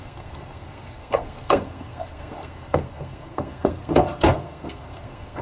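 Sharp clicks and knocks from a microwave oven door being worked off its hinges: a few scattered clicks, then a quick run of louder knocks about three and a half seconds in.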